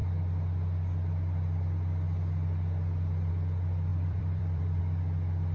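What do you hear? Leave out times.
A steady low mechanical hum, unchanging throughout, with a faint hiss over it.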